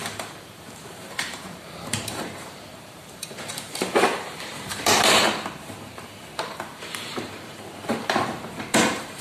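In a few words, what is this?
plastic casing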